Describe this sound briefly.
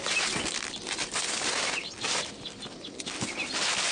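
Black plastic wrapping crackling and rustling as it is pulled off a cardboard box.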